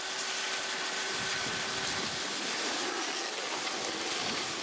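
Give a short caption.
Snowmaking guns spraying.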